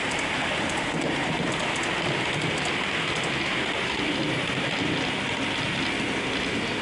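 HO-scale model passenger train rolling past on the layout, a steady rushing rattle of small metal wheels on the rails with many quick clicks, a little louder about half a second in.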